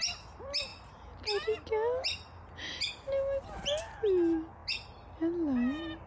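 Laughing kookaburras calling: short, sharp chirping calls repeated about twice a second, with a few lower sliding notes between them.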